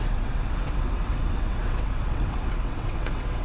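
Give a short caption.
Van engine idling steadily, heard from inside the cab as a low, even rumble.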